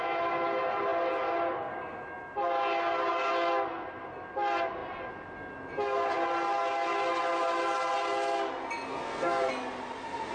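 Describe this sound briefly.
Freight locomotive's multi-chime air horn blowing for a grade crossing.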